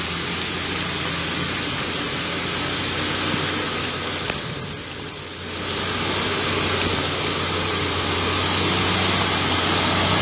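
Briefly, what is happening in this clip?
Truck engine working hard as it drives through deep mud, its pitch rising and falling a little as it labours. It grows steadily louder as the truck comes close and passes.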